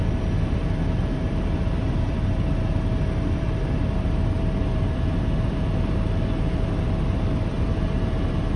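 Helicopter in flight, heard from inside the cabin: a loud, steady drone of engine and rotor with a constant whine above it.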